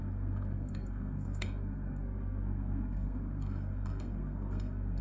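Mouth sounds of someone chewing small, chewy strawberry Millions sweets: faint, irregular wet clicks and squishes over a steady low hum.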